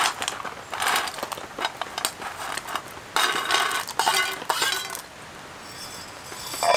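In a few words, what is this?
cooking pot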